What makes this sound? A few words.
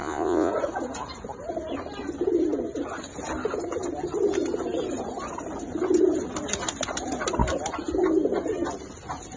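pigeon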